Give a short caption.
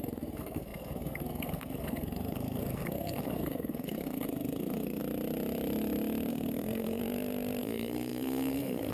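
Dirt bike engine running hard under changing throttle, its pitch rising and falling.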